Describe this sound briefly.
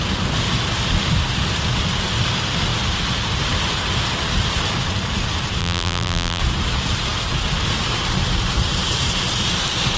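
Heavy rain drumming steadily on a car's roof and windscreen, heard from inside the car, with a steady low rumble underneath.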